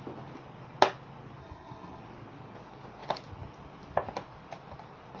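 Scissors snipping through a doll's cardboard box packaging: a handful of sharp, separate snips at uneven intervals, the loudest a little under a second in, over a steady low hiss.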